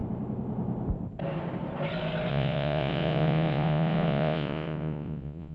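Aircraft engine starting up. A low hum gives way, about a second in, to a louder rush of engine noise whose tones climb slowly in pitch, then it fades out near the end.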